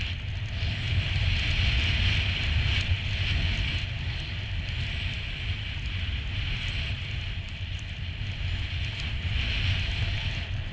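Skis sliding and carving over packed snow, a steady scraping hiss that swells and fades, with wind rumbling on the microphone underneath.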